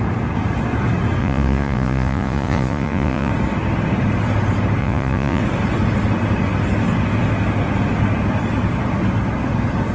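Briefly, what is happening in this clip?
Steady, muffled low rumble of airport apron noise (aircraft and ground vehicles) heard through terminal window glass, with a few faint clicks.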